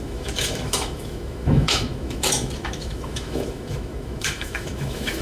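Makeup items being rummaged through and handled: a series of light clicks and knocks with some rustling, the loudest a dull knock about two seconds in.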